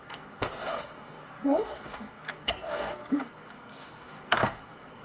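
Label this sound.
tape runner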